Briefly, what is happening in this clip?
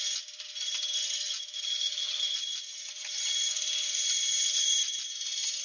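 Thin pieces of pallet wood rubbing and scraping against each other, with a few short clicks, over a steady hiss.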